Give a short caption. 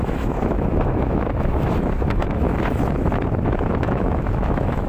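Steady wind rush on the microphone of a rider on a moving Yamaha NMAX scooter, with the scooter's running and road noise blended underneath.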